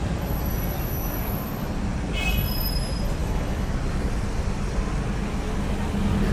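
City traffic noise: a steady low rumble of passing vehicles, with a short, faint, high-pitched sound about two seconds in.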